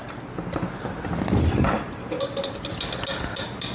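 Metal flan pan being lifted off an unmoulded flan on a ceramic plate: faint handling noise and a soft bump, then a quick run of light metallic clicks and clinks in the second half.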